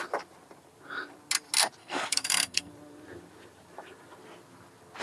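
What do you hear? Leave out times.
Click-type torque wrench, set to 60, ratcheting and clicking in short bursts of sharp clicks as the new front brake caliper's bolts are tightened to torque.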